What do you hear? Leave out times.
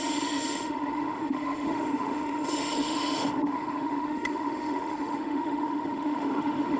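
Underwater sound of a scuba diver breathing.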